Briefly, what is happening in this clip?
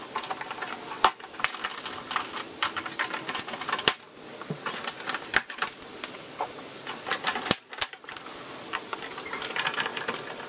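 Plastic push-pin retainer clips clicking and snapping as a felt trunk lid liner on a 2010 Toyota Corolla is pried off with a plastic trim removal tool: many irregular sharp clicks, with scraping and rustling of the liner in between.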